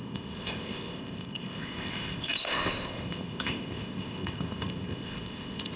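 Metal hand tools clinking as a socket and torque wrench are picked up and handled: a short clatter about two and a half seconds in, then a few lighter clicks.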